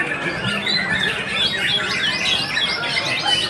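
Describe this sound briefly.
White-rumped shama singing, quick varied chirps and warbles layered over a dense chorus of many other songbirds singing at once.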